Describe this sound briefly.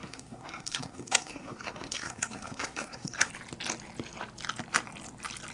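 Close-miked eating of instant cup ramen.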